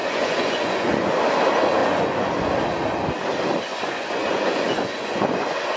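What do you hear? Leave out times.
A mixed freight train of double-stack container cars and ethanol tank cars rolling past, its wheels rumbling and clicking over the rail joints.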